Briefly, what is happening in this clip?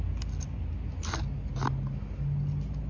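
Bow-drill burn-in: a horseweed hand-drill spindle spun by a bow grinds in a fireboard divot under a bottle-spout bearing block. It makes a low drone that rises and falls in pitch with the bow strokes, with about four sharp clicks.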